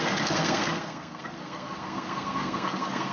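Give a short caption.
Tractor-mounted, PTO-driven Remet R150 wood chopper running steadily, chopping seasoned spruce branches.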